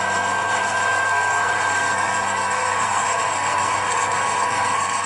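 A steady machine hum at an even level, made of several fixed tones.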